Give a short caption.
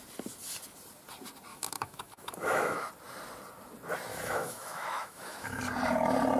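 Male black rhino spraying urine onto a bush in short hissing squirts, with a couple of sharp clicks just before.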